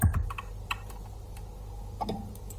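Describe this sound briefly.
Computer keyboard typing.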